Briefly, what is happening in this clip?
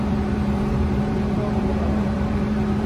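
Steady hum of bakery machinery, with a constant low tone.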